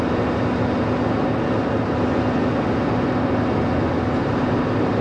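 Steady drone of the minesweeper's machinery with a constant hum, mixed with wind and sea noise on the open stern deck.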